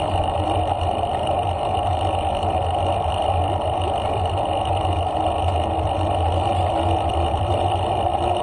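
Steady wind rushing over an action camera's microphone, with bicycle tyre noise on asphalt, while riding at a steady pace.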